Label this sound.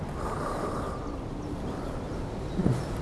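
water splashing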